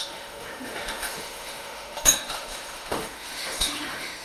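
Cutlery clinking against china plates and cups: about four separate clinks, the loudest a little over two seconds in, ringing briefly.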